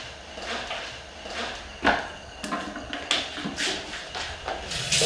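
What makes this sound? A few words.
water tap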